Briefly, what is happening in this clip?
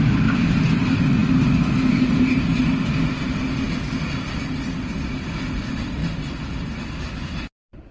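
Freight train of open-top PKP Cargo coal wagons rolling past, a steady rumble of wheels on the rails.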